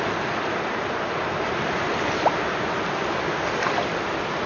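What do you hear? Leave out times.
Small sea waves washing up and running back over wet sand at the shoreline in a steady rushing wash, with a few brief sharp ticks from the water.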